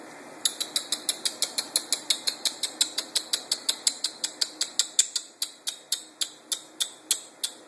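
A run of sharp mechanical clicks, about five a second, that slow and space out near the end before stopping, like a ratchet or wind-down mechanism.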